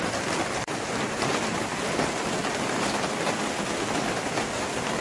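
Rain falling on the plastic panels of a greenhouse, heard from inside as a steady, even hiss.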